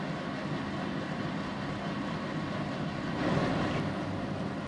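Vegetables and sauce simmering and sizzling in a frying pan on the hob, over a steady low hum. About three and a half seconds in, a spatula stirs the peppers through the sauce and the sound grows louder.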